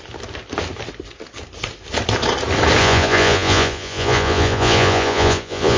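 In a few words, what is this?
plastic and fabric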